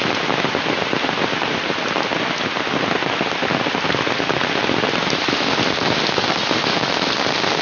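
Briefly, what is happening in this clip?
Heavy rain pouring onto floodwater, a dense, steady hiss.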